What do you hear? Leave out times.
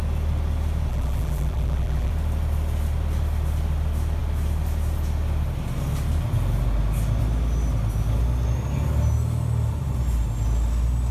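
Alexander Dennis Enviro500 MMC double-decker bus heard from inside: the engine drones steadily at a standstill.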